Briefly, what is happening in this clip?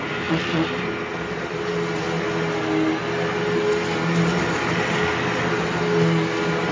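Hoover WindTunnel Mach 2.1 upright vacuum cleaner running as it is pushed back and forth over a rug, sucking up leftover cat litter and dry cat food. It is a steady motor hum and rush of air that rises and falls a little with each stroke.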